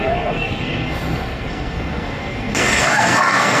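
A low steady hum, then about three seconds in a sudden cut to a young child's voice speaking loudly and close.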